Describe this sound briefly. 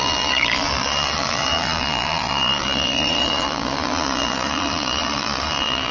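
OKP K8 robot vacuum cleaner running as it moves over carpet and tile: a steady whir with a faint high whine that comes and goes.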